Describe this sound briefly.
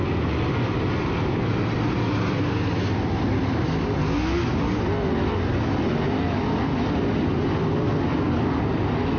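A field of dirt-track modified race cars at racing speed, many V8 engines running at once in a loud, steady din. Their pitches waver up and down as the cars rev on and off through the turns.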